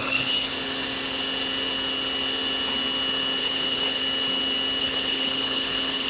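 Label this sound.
CNC lathe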